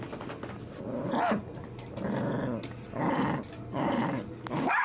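Small shaggy dog growling in a string of about five separate growls, the last one the loudest and rising in pitch. It is a jealous, attention-seeking growl, which the owner puts down to having her back turned to the dog.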